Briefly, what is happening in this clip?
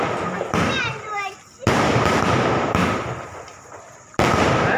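Aerial fireworks bursting overhead.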